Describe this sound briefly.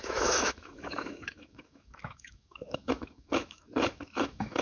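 Mukbang eating sounds: dense chewing and biting of jjajangmyeon noodles and side dishes.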